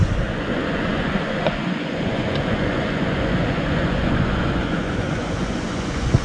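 Steady hiss of rain falling on leaves and undergrowth, with a few faint ticks.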